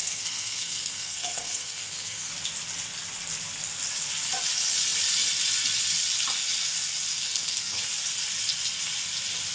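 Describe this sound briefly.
Masala-coated elephant foot yam slices sizzling steadily as they shallow-fry in hot oil in a terracotta clay pot. A few light knocks come from a wooden spatula turning the slices over.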